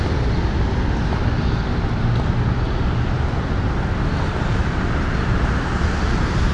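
Steady outdoor city ambience: a continuous low rumble of road traffic with a faint hiss over it.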